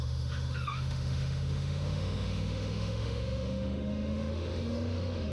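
Square-body Chevrolet dually pickup's 350 V8 launching at full throttle down a drag strip, its pitch climbing steadily for about six seconds before dropping near the end. The driver says the four rear tires spun loose out of the hole on this pass.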